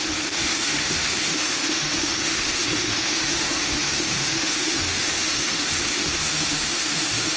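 Sliced mushrooms and red onion frying in butter in a nonstick pan, sizzling steadily as flour is sprinkled over them and stirred in, over a steady low hum.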